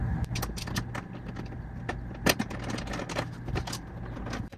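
A vinyl convertible soft top being handled and pressed into place: scattered light clicks and crinkles, the sharpest about two and a half seconds in.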